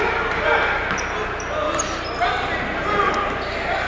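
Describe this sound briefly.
A basketball being dribbled on a hardwood gym floor, under the steady chatter and calls of a crowd of spectators in the bleachers.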